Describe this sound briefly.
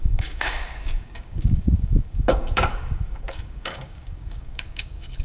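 Irregular sharp clicks and knocks as a black-powder muzzle-loading match pistol is loaded, with a wooden rod tapping against the barrel, over dull handling rumbles.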